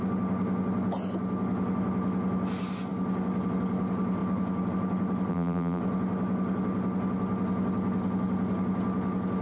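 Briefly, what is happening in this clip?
Class 31 diesel locomotive's English Electric engine running just after a cold start.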